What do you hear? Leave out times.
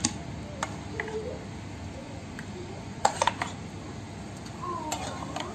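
A spoon knocking lightly against the dishes in a few scattered clicks while cooked sago pearls are spooned into a bowl of creamy pandan mixture.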